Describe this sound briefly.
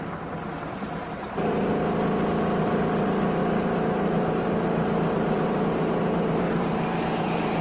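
A boat's air-cooled mud motor running under way, with rushing water from the wake.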